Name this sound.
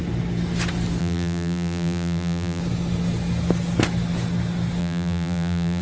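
machine hum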